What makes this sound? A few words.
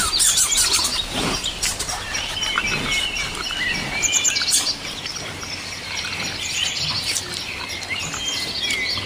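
birds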